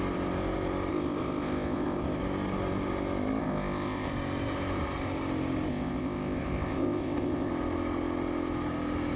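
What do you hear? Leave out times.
KTM motorcycle engine running while riding, its pitch dropping and climbing again several times as the throttle and gears change.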